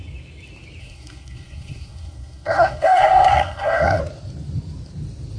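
A rooster crows once, about three seconds in: a short first note, then a long held call that drops away at the end.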